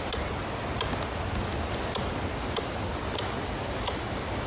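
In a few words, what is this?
squirrel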